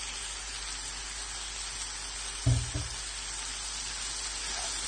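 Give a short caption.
Tomato, pepper, onion and freshly added chopped garlic chives sizzling steadily in a frying pan.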